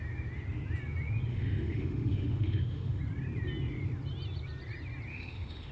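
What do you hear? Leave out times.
Dawn chorus: many songbirds singing at once, with quick overlapping chirps and phrases.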